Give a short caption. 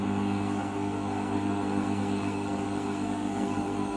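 Arçelik 5083 front-loading washing machine spinning its drum in an intermediate spin.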